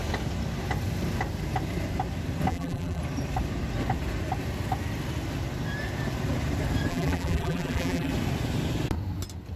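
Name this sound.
cleaver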